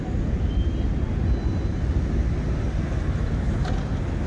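Steady low rumble, with wind on the microphone.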